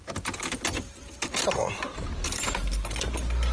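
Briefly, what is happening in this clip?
Keys jangling and clicking, with small handling knocks inside a car.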